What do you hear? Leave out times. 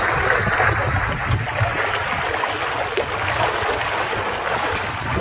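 Water rushing and splashing along the hull of a small sailboat sailing at about 3 to 4 knots, with wind buffeting the microphone.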